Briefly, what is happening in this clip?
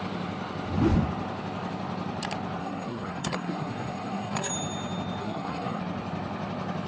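Diesel engine of a lift concrete mixer running steadily as the drum turns.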